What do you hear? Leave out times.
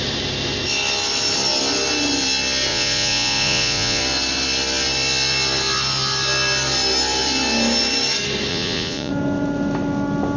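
Table saw ripping beech boards lengthwise in two long cuts, the motor's pitch sagging under load as the wood is fed. Between the cuts the saw runs free.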